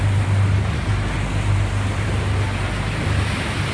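Boat engine running with a steady low drone, over a constant rush of water and wind.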